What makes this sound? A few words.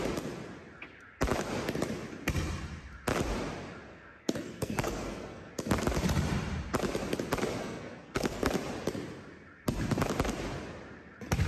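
fireworks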